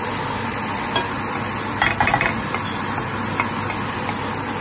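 Chickpea and vegetable stir-fry sizzling in a metal frying pan as it is stirred with a spatula. There is a quick run of clicks about two seconds in as the spatula knocks against the pan.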